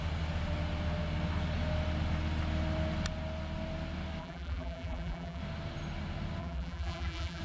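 Caterpillar 573C wheeled feller buncher's diesel engine running steadily under load, with a faint whine that slowly rises in pitch. A sharp click comes about three seconds in.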